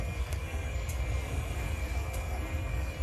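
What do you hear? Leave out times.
Canadian National diesel freight locomotives passing slowly, their engines giving a steady low rumble.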